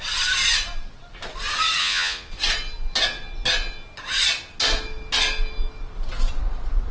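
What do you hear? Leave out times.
A hand tool scraped back and forth across a Blackstone griddle's flat steel cooktop.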